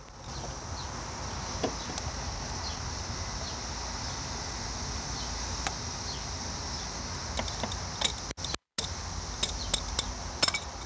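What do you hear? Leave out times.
Hand tools and small metal parts clinking lightly now and then while the shift cable linkage is worked loose, over a steady background hiss and low rumble.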